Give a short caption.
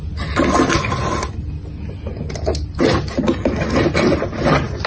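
Handling noise from hands moving small plastic toy figures on a cardboard set: soft rustling and scraping in irregular bunches, with a few sharp little clicks.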